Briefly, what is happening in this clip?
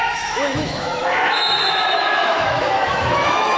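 Indoor volleyball match: repeated thuds of the ball being struck, mixed with shouting and cheering from players and spectators that echoes in a large sports hall.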